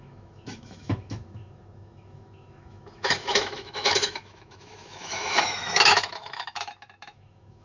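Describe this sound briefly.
Steel cleaver knocking and scraping on a thick wooden chopping block while minced garlic and shallots are handled.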